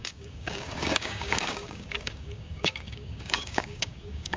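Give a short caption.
Irregular clicks, knocks and clatter of hand work: thin bamboo sticks knocking together and a knife chopping and splitting them on a round wooden cutting board, with scattered sharper clacks.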